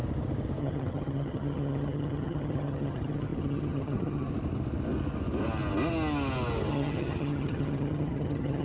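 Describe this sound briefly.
Several trail-bike engines, including the Honda CRF250X four-stroke single carrying the camera, running at idle and low revs.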